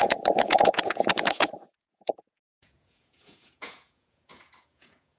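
Rustling and crackling of clothing handled close to the microphone for about two seconds, full of rapid sharp clicks, then a single click and a few faint soft rustles.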